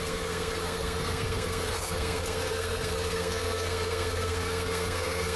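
Steady low mechanical hum, with one short click near the middle.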